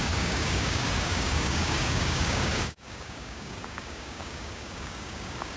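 Giesbach waterfall's rushing water, a loud, even, steady noise, cut off abruptly about three seconds in. A much quieter steady outdoor hiss follows, with a few faint ticks.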